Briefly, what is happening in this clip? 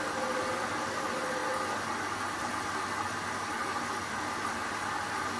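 Hoover Dynamic Next washing machine running a Rapid 14 cycle: a steady hiss over a low hum.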